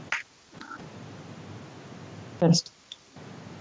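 A quiet small room with a sharp click near the start, a faint tap just before a second in, and a brief vocal sound from a woman about two and a half seconds in.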